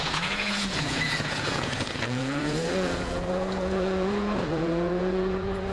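Rally car engine at full throttle on a loose gravel stage, its note climbing, then dropping sharply at each gear change, several times over, with gravel and tyre noise underneath.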